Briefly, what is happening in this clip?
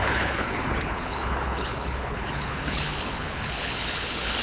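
Outdoor ambience with a steady low rumble and a few faint bird chirps.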